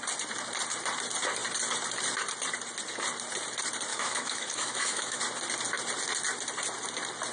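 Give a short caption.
Small hailstones and rain pelting a wooden deck: a dense, irregular clatter of sharp ticks over a steady hiss of rain.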